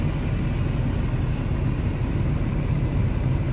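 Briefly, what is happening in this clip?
Mercedes-Benz O500RS 1836 coach's diesel engine running at low revs as the bus rolls slowly past at close range, a steady, loud, low engine sound.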